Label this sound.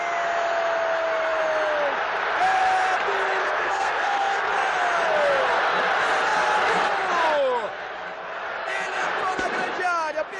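crowd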